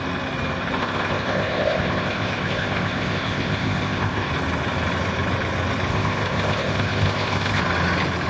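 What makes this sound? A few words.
backhoe loader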